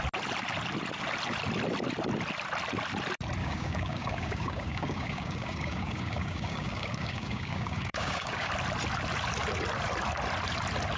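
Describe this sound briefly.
Water trickling and splashing as a metal mess tin is scrubbed and rinsed by hand, with a few light knocks of the tin.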